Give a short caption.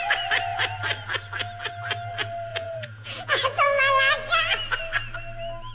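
A high-pitched cackling laugh.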